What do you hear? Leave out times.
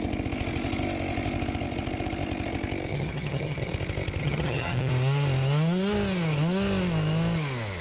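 Two-stroke Stihl chainsaw idling.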